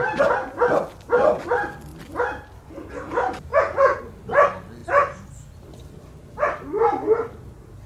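Dog barking: about a dozen barks in quick runs, with a pause of about a second near the end.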